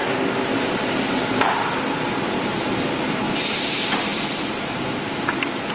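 Rotary die cutter for corrugated carton board running with a steady mechanical noise, with sharp clicks now and then and a brief hiss about three seconds in.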